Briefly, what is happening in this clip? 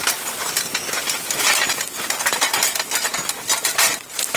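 Horse-drawn potato plow dragging through dry soil and stubble: a continuous crackling and scraping full of small ticks and rustles.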